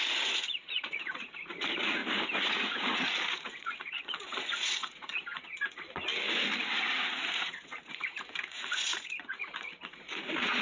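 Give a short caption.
A large flock of chickens clucking and chattering together, with repeated louder bursts of rustling and a couple of sharp clicks.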